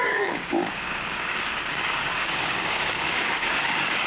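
A short shout, then homemade skateboard wheels, made from the rollers off airdrop supply cases, rolling and rattling down a dirt track, growing steadily louder as the board comes closer.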